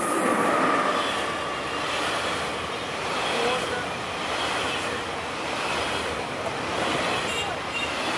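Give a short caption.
Freight train of enclosed wagons rolling past close by behind an HXD1B electric locomotive.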